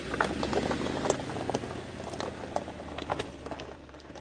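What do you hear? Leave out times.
Tyres of a 2019 Mercedes-Benz G-Class crunching and crackling over loose rocks and gravel, with many sharp stone clicks and pops.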